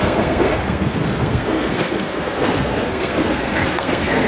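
Steady wind rushing and buffeting the microphone over open sea water, with a few faint clicks.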